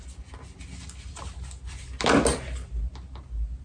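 Sewing scissors snipping small notches into the edge of a fabric and cork bag panel to mark its centres, with the panel handled between snips. A brief louder rustle and click a little past two seconds in, then a few short faint clicks.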